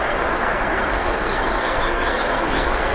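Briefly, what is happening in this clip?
A 2TE116 twin-section diesel locomotive running light, its engine and wheel noise a steady rumble that fades gradually as it moves away. Small birds chirp repeatedly over it.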